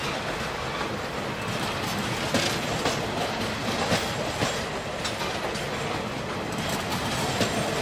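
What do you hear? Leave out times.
Passenger train coaches rolling slowly past, their steel wheels clicking and knocking over rail joints in a steady clickety-clack.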